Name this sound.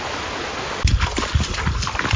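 goat hooves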